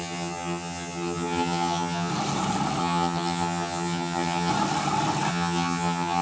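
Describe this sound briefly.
SilverCrest Monsieur Cuisine Connect food processor running its blade at speed 7, blending minced chicken with bread, cream cheese and milk into a thick paste. A steady, loud motor whir with the mixture churning starts almost at once and holds even.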